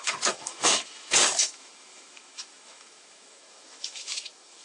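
A quick run of clunks, knocks and rustles as gear is handled and moved about in a pickup truck during a search, the loudest clunk about one and a half seconds in; then quiet, with a faint rustle near the end.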